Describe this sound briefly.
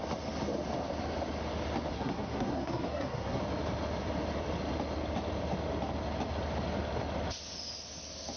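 Two coupled ScotRail Class 158 diesel multiple units arriving and running past slowly: a steady diesel drone with a held mid-pitched tone, and wheels clicking over the rails and pointwork as the train passes.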